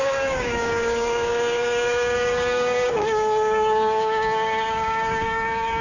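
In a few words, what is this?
motorcycle engine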